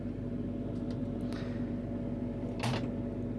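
Steady hum of a Tektronix TM5006 mainframe's noisy cooling fan. A few faint clicks, then one sharp click about two and a half seconds in, as a test lead's banana plug is pushed into a power-supply output jack.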